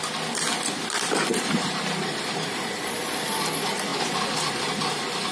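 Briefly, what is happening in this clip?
Hands handling and opening a plastic blister pack and a small plastic case to take out an SD memory card: scattered crinkles and sharp plastic clicks over a steady hiss, thickest in the first two-thirds.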